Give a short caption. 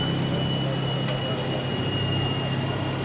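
Class E10 electric locomotive running: a steady low hum with a thin high whine that slowly drops in pitch, and a few faint clicks.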